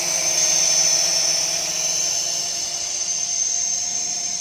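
DWI X35 toy quadcopter's propellers and small motors whining in flight, a steady high-pitched buzz that slowly grows quieter.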